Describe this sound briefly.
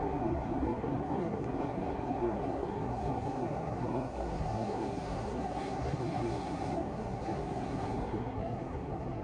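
Steady interior running noise of a Kawasaki Heavy Industries C151 metro train travelling through a tunnel: a continuous rumble of wheels on rail and tunnel roar inside the carriage.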